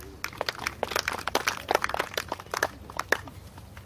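A small gallery of spectators clapping after a tee shot: scattered individual claps that thicken around the middle and die away about three and a half seconds in.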